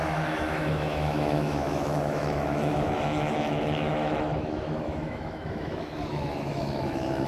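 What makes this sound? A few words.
race car engine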